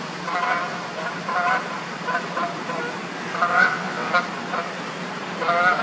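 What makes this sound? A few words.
bird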